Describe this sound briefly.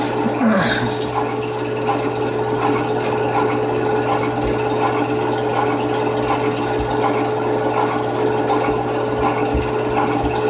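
Home-movie film projector running with a steady mechanical whirr and hum.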